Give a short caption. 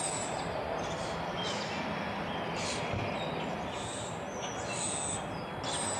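Songbirds chirping in short high calls over a steady urban background of traffic noise, with a low engine hum that runs through the first two-thirds and shifts in pitch a few times.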